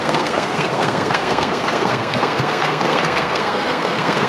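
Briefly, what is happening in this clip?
Fast river water, running high with runoff, rushing over rocks in a steady, even rush.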